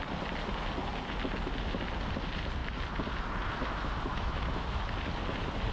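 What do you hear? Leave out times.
Wind rumbling on the microphone of a camera riding along on a moving bicycle, mixed with a steady crackling hiss of tyres on the path.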